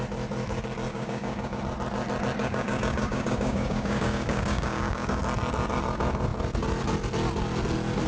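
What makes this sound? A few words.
truck engine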